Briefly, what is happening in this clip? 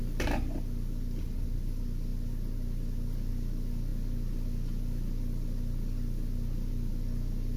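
Steady low machine hum, as from an appliance or fan running.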